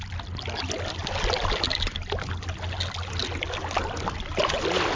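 Seawater sloshing and splashing against the side of a small open boat, an uneven wash with a few light knocks.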